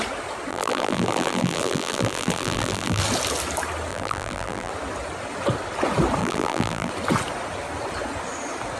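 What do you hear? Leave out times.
Water splashing as people wade and dunk in a shallow stream, in three spells of clattering splashes.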